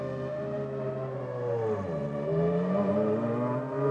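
Formula One car engine running at low, steady revs. About halfway through, its note dips, then rises as the revs pick up.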